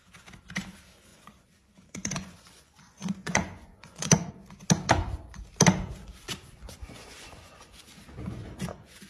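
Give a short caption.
Hoof-trimming tools cutting and paring a horse's hoof: an irregular series of crisp cuts and scrapes.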